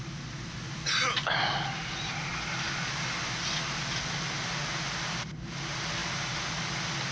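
Steady flight-deck noise of a Boeing 787 on final approach, with gear and flaps down: airflow and air-conditioning hiss over a low hum. A short burst of sound, like a cough or throat-clearing, comes about half a second in.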